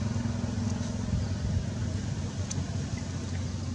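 A vehicle engine running with a low, steady drone that slowly fades, with a few faint high ticks.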